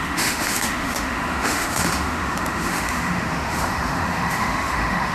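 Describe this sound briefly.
Steady faint outdoor background hum with scattered light crackles and clicks of footsteps on dry leaf litter.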